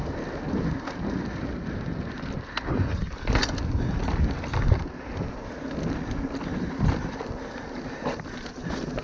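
Mountain bike riding down a dirt trail: wind buffeting the microphone over the tyre noise and the clatter of the bike, with frequent knocks from bumps.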